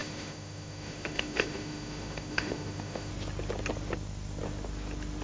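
A scattering of small clicks and taps as a toy electric locomotive is handled and set back onto its sectional track, over a steady low hum.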